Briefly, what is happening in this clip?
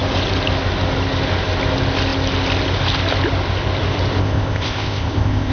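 A boat engine drones at a constant pitch, with wind buffeting the microphone and water washing along the hull.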